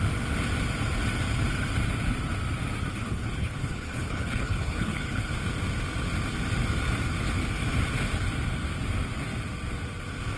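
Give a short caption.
Enduro-style motorcycle engine running steadily at cruising speed, mixed with wind buffeting the microphone.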